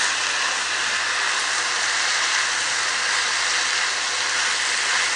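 Sliced champignon mushrooms with onion and chicken breast pieces frying in oil in two frying pans: a steady, even sizzle.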